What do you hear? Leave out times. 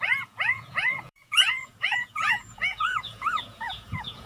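Nineteen-day-old puppies whimpering.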